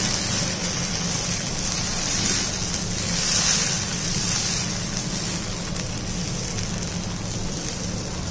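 Dosa batter sizzling steadily on a hot iron tawa as it is spread out with a ladle.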